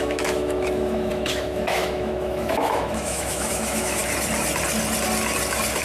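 A few knocks against a stainless steel bowl as cottage cheese is tipped into beaten eggs. From about three and a half seconds in, a wire whisk stirs the mixture with a steady scraping swish.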